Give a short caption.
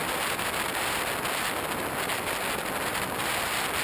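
Loud, steady rush of wind over a GoPro camera riding on a Hobbyking Bixler RC model plane in flight, with no pitch changes or breaks.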